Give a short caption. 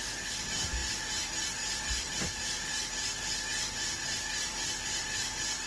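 Aillio Bullet R1 V2 coffee roaster running mid-roast, its fan and rotating drum making a steady whir with a regular swishing pulse of coffee beans tumbling in the drum.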